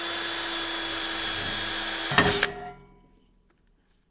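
Cordless drill running steadily with a motor whine as it bores a hole through 16-gauge sheet metal. About two and a half seconds in it stops with a sharp clack and spins down, then all is quiet.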